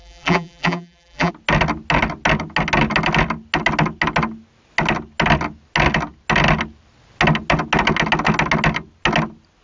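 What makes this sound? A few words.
RC boat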